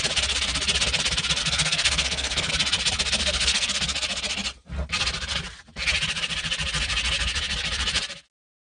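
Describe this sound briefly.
Sandpaper rubbed back and forth by hand along an oak hatchet handle, in four long spells of steady strokes broken by short silent gaps.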